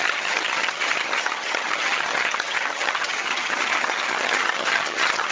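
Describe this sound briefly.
Roomful of people applauding: many hands clapping steadily, at an even level throughout.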